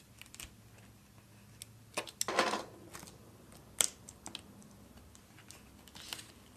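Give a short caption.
Hands demolding a cured silicone mould: irregular sharp clicks and taps as thin wooden box walls are pried off the blue silicone block, with a few longer tearing, peeling rasps as the rubbery silicone is pulled away.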